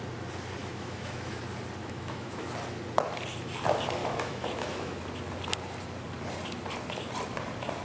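A Great Pyrenees' paws running on rubber floor matting over a steady low hum, with a sharp knock about three seconds in.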